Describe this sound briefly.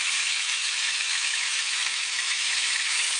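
Skin-on fish fillets sizzling steadily as they pan-fry in oil, with a few faint knocks of a utensil against the pan.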